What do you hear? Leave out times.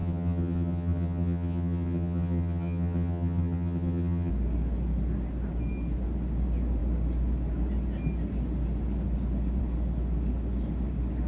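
TTC streetcar running on its rails, heard from on board.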